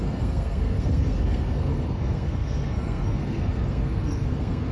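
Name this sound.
bus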